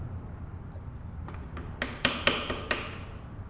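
A hammer tapping a hardwood dowel held against the notched spring preload collar of an electric dirt bike's rear shock, about seven quick, light taps in a row from halfway in. Each tap turns the collar a little further to compress the spring and raise the preload.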